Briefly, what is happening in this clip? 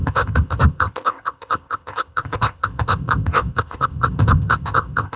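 Chukar partridges calling in a long, fast, even run of short notes.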